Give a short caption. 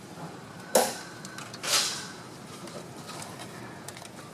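Metal parts knocking as an oil pump is fitted up against the engine block.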